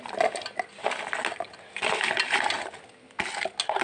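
Chopped dry coconut pieces tumbling and clattering into a stainless-steel mixer-grinder jar as they are tipped and pushed in from a plastic bowl: irregular light clicks and rustling in a few short spells, with a couple of sharper clicks near the end.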